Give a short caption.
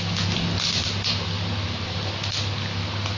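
Cumin seeds sizzling and crackling in hot oil in a pan, tempered for a tadka, with a steady low hum underneath.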